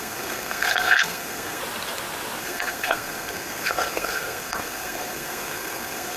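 Handling noise: a few small clicks and a short rustle over a low steady hiss. There is a brief rustling cluster about a second in, two light ticks around three seconds, and one sharp click just before five seconds.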